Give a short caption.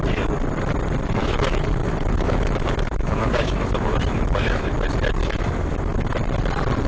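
Car traffic-camera audio: steady road and engine noise.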